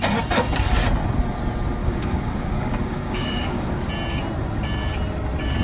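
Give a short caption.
Propane Cat GP25 forklift's engine running.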